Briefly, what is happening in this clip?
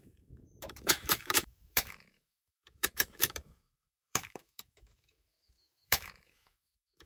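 Handling noise on a rifle-mounted scope camera.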